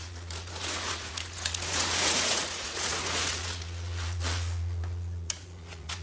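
Plastic wrapping crinkling and tearing as it is pulled off the powerhead of a gas multi-tool, loudest for a couple of seconds near the middle, with a steady low hum underneath.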